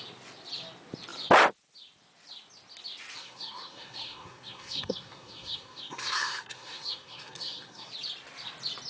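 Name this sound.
bird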